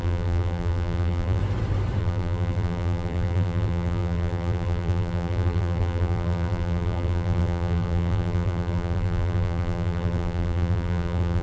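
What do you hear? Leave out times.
Steady road noise of a car cruising at highway speed, heard from inside the cabin: a constant low rumble of engine and tyres.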